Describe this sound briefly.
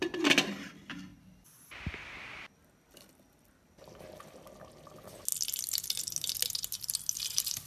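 Home kitchen cooking sounds.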